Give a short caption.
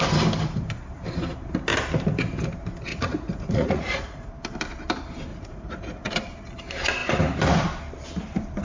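Cardboard box and hard plastic toy claw machine being handled on a wooden table: irregular scraping of cardboard flaps and sleeves, rustling, and plastic knocks and taps as the machine is slid out of its box.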